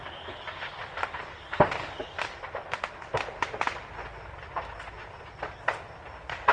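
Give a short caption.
Fireworks warehouse fire: a steady hiss under irregular sharp pops and crackles from the burning fireworks stock.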